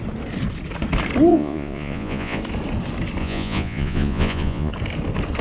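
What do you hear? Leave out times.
Mountain bike descending a dirt trail: knobby tyres rolling over clay and roots, with a continual rattle of chain and frame and frequent sharp knocks over bumps.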